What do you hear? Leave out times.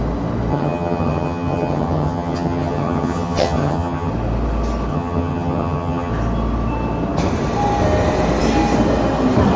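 Steady low rumble and hum of an electric commuter train.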